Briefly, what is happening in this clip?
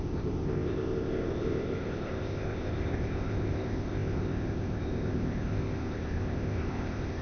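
Outboard motor driving a boat.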